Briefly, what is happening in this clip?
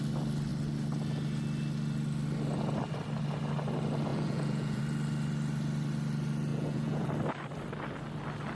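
Abra water taxi's engine running steadily under way.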